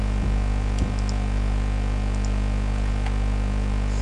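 A few faint, scattered clicks of a computer keyboard and mouse, over a steady low electrical hum.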